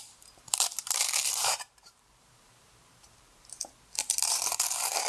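Crisp fried egg rolls crunching and crackling as a knife cuts down through them on a wooden board, in two long bouts, about a second in and again near the end. The loud, brittle crackle is the sign of thin, well-fried, crispy homemade wrappers.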